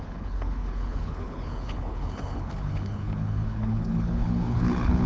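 A motor vehicle's engine running nearby, its hum getting louder over the last few seconds, over a low rumble on the microphone.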